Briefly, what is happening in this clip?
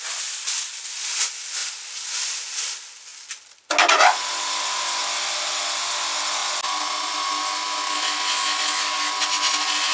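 A plastic bag rustles as it is pulled off a bench polishing machine.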